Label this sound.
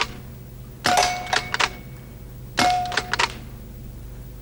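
air rifle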